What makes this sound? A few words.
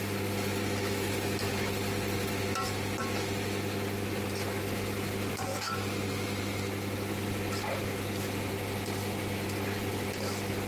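spatula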